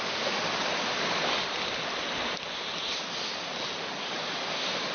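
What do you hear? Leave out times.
Mountain stream water rushing over rock slabs and small cascades, a steady loud rush.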